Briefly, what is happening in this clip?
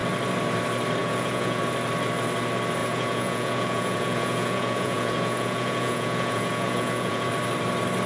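Metal lathe running steadily at speed while turning a 40-thousandths pass on a stainless steel Stirling engine hot cap, with a steady whine.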